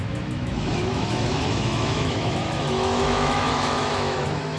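Race car engine running loud, its pitch climbing partway through.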